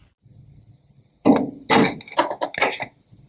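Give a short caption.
Outdoor ambience by a lake: wind rumble with birds chirping and a high, steady trill.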